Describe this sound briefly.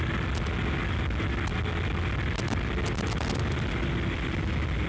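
Honda CBR250RR's parallel-twin engine pulling hard at speed in fourth gear.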